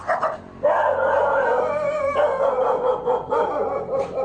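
Dog giving a few short barks, then one long howling cry lasting about three and a half seconds.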